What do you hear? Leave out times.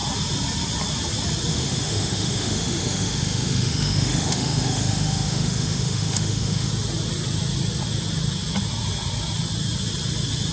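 Steady outdoor ambience of a continuous high insect chorus, with a low rumble underneath and a few faint clicks.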